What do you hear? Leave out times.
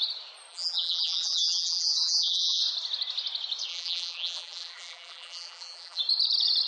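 Wild mountain songbirds singing: many short, varied phrases and fast trills that drop in pitch.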